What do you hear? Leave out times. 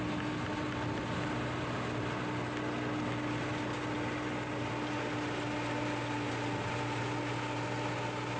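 Hanix S&B15 mini excavator's engine running steadily while the machine works in snow.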